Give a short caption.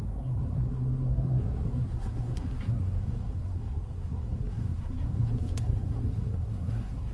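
Low, steady rumble of distant city traffic.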